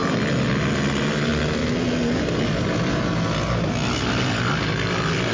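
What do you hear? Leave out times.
Several racing quads with engines over 450 cc running hard around a dirt track. Their engine notes keep rising and falling as the riders accelerate and back off.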